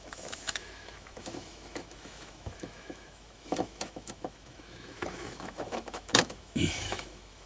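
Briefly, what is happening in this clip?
Scattered clicks, taps and rustling from hands and tools working on air-line fittings under a truck's dashboard.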